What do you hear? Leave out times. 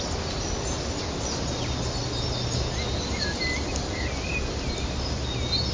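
Nature ambience track: many small birds chirping and twittering over a low, steady rumble.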